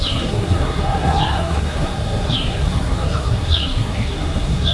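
A bird calling a short falling whistle five times, about once a second in a steady rhythm, over a low steady rumble.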